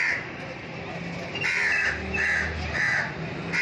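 Crows cawing: about five short harsh caws, one right at the start and four more in quick succession over the last two and a half seconds.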